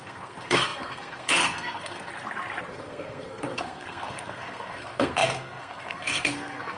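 A metal spoon clinks against a cooking pot several times over the steady sound of spinach simmering in a lot of released water.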